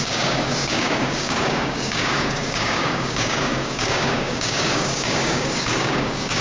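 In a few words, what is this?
forging hammer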